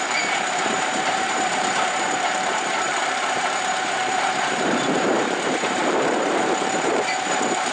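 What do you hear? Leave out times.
Caterpillar D7 bulldozer's diesel engine running steadily, with a steady high whine over it.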